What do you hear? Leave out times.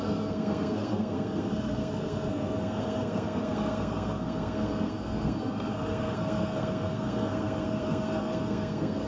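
MBTA Green Line Type 7 light-rail car running, heard from inside the passenger cabin: a steady rumble and rush of the car in motion.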